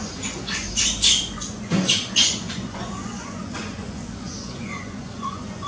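Baby macaque giving short, harsh squawking cries in two quick runs about a half to two and a half seconds in, followed by fainter short chirping calls.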